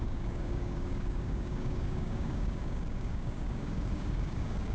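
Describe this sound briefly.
Race car engine at high revs under full throttle, heard from inside the car with road noise, its pitch rising as it accelerates down a straight.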